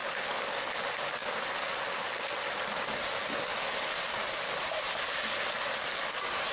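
Pollock skin and chilies sizzling steadily in a bubbling soy-and-gochujang sauce in a nonstick frying pan as they are stir-fried with chopsticks, with a few light clicks of the chopsticks against the pan.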